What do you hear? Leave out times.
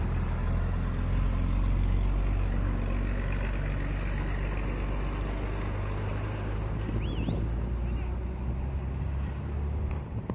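A ship's engine running with a steady low drone over a constant hiss.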